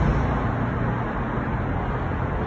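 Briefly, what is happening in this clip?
City road traffic noise.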